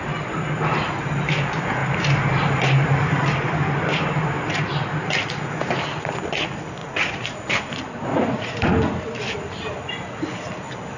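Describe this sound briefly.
Footsteps on pavement together with knocks and rubs from a handheld phone being moved around.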